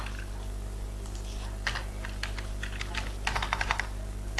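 Typing on a computer keyboard: scattered keystrokes, then a quick run of several keys about three and a half seconds in, over a steady low hum.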